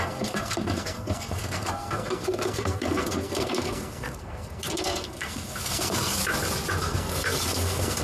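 Cement mixer's metal drum turning, with its load of corn cobs and debris clattering and rattling inside in quick irregular knocks. A harsher scraping rush comes through in the second half, and the sound cuts off suddenly near the end.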